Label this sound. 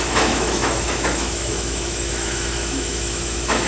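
room hum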